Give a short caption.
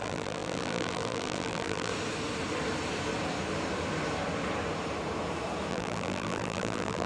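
Jet engines of a Boeing 737 airliner landing, a steady loud rumble with a faint whine through the approach, touchdown and rollout.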